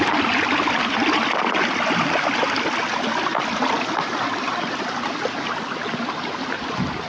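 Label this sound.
stream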